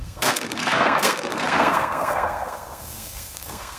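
Two rifle shots fired outdoors, about half a second in and just after a second in, each report trailing off over about two seconds.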